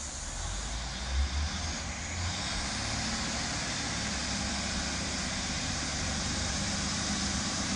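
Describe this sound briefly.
Class 156 diesel multiple unit pulling away from the platform.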